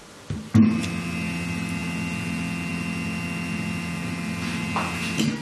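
Stepper motors of a Kossel delta 3D printer starting up about half a second in and then running a test print under Marlin firmware, a steady hum of several held tones with a shift in pitch near the end. The arms are unhooked, so the sound comes from the carriages and motors alone.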